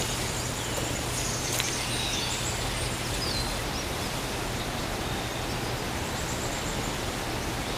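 Outdoor natural ambience: a steady low background hum with faint, brief bird chirps in the middle and a couple of sharp clicks about half a second apart near the start.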